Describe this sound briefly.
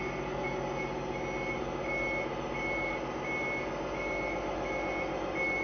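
MAN F2000 RC truck's multifunction sound unit playing a diesel-truck engine sound with a regular reversing beeper.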